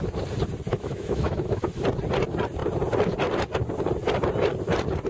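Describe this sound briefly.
Strong wind buffeting the microphone: a steady rush of noise rising and falling with the gusts.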